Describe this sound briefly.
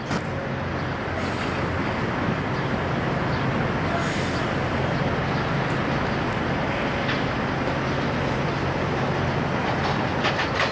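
Diesel semi-trucks pulling tractor-trailers past at low speed: steady engine drone with tire and road noise, over a few separate passes.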